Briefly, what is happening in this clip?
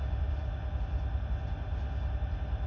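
Steady low rumble and hum of a tanker's onboard machinery running without change, with a few faint ticks.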